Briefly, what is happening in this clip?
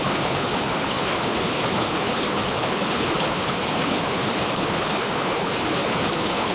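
Heavy rain falling steadily, an even hiss with a few sharper drop hits here and there.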